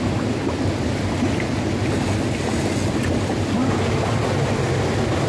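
Water running and splashing steadily over rocks into a pond, with a few faint ticks.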